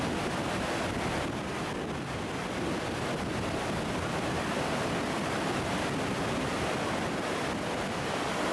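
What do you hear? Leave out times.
Loud, steady roar of Khone Phapheng Falls on the Mekong: wide cascades and rapids of churning water pouring over rock ledges.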